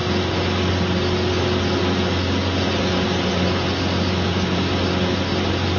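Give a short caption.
Light propeller aircraft's engine and propeller droning steadily at climb power just after takeoff, heard inside the cockpit. The low engine hum and cabin hiss hold an even pitch and level throughout.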